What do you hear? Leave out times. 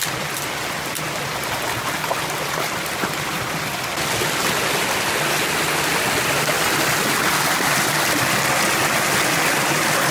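Shallow rocky creek running and gurgling.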